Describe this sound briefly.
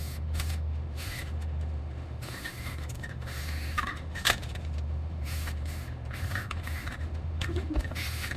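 Rust-Oleum 2X Ultra Cover aerosol spray paint can spraying in many short hissing bursts with brief pauses between them, and an occasional sharp click.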